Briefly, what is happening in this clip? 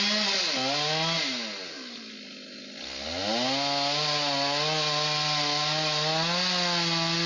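Stihl two-stroke chainsaw cutting into an oak trunk: idling, blipped briefly.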